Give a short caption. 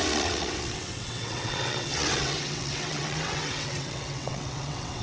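Electric MSHeli Protos stretched RC helicopter flying with 470 mm main blades at about 2300 rpm head speed, its rotors and motor giving a steady whine.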